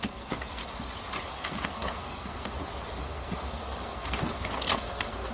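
Garden hose spraying a steady stream into a plastic paddling pool, with a giant schnauzer puppy's front paws splashing in the water in short, irregular splashes.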